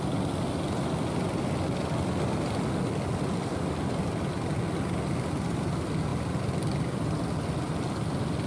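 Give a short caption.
Small motors of outrigger fishing boats running steadily as the boats head out through rough surf, over a constant wash of waves.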